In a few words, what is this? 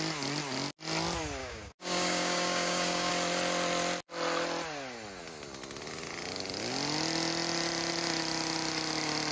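chainsaw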